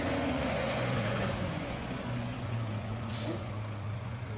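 Rear-loading garbage truck's diesel engine running as it drives past, with a steady low hum whose tone rises and falls in the first second or so. A short hiss of air brakes comes about three and a half seconds in.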